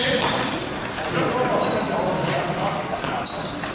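Several sharp clacks of floorball sticks striking hollow plastic balls and balls hitting the goalie and floor, echoing in a sports hall. The loudest comes about three and a half seconds in, with a short high ring after it.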